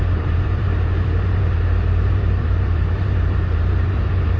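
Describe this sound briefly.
Steady low rumble of a commuter rail passenger train running along the track, heard from inside the coach.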